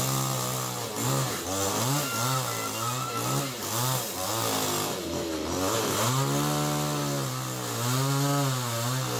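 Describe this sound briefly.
Two-stroke petrol chainsaw (New West 588) working on a fallen coconut palm trunk, its engine revving up and dropping back over and over as it cuts.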